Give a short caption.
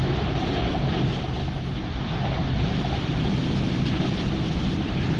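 A ZM passenger train running at speed, heard from inside the carriage: a steady, loud rumble of wheels on the rails.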